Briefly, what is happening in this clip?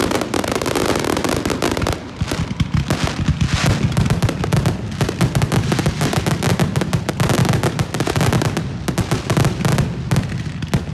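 Aerial fireworks going off in a dense, continuous barrage.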